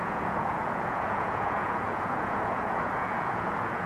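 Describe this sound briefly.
Steady outdoor neighborhood ambience: an even, unbroken background roar with no separate events standing out.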